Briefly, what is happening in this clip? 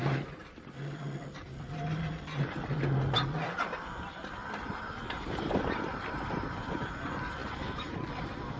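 Electric bicycle riding over a sandy dirt track.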